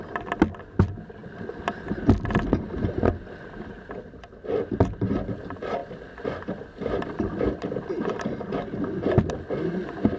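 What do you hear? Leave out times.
Sailing yacht under way: a continuous rush of wind and water past the hull, with many short clicks and knocks from gear and crew on deck.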